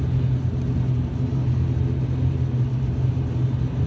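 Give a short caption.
Cabin drone of an ATR 42-600's twin Pratt & Whitney PW127M turboprop engines and propellers, heard inside the passenger cabin. It is a loud, steady low hum with no rise or fall, the engines at low ground power while the aircraft taxis.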